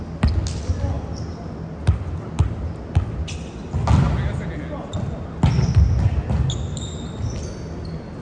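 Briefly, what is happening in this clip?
Indoor volleyball game on a hardwood gym floor: the ball being hit and thudding, with short high sneaker squeaks and players' voices and shouts, all echoing in the large hall.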